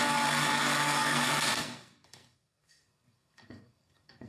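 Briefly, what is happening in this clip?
Electric blender motor running, most likely blending strawberries for juice. It runs in three bursts: a short one that spins up and winds down.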